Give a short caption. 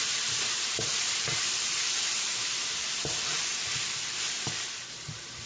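Onions, bell peppers and black beans sautéing in oil in a metal wok, sizzling steadily while a wooden spatula stirs them with scattered knocks and scrapes against the pan.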